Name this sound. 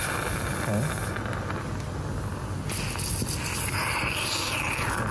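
operating room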